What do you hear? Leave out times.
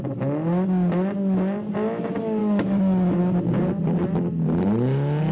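Sports car engines revving in place, the pitch climbing and dropping back again and again, with a few sharp cracks in between.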